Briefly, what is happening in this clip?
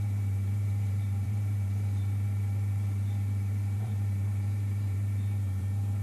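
Steady low hum of running aquarium equipment, with a few faint higher tones above it.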